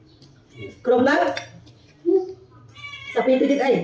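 A woman's voice in short, loud bursts, about a second in and again near the end, with quiet gaps between, over faint clinks of a spoon on a plate.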